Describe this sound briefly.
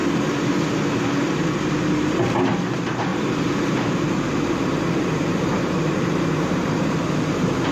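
JCB 3DX backhoe loader's diesel engine running steadily under load while its backhoe digs out a tree stump. Several short knocks come through.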